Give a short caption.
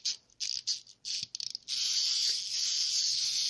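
Small plastic wind-up dancing robot toy.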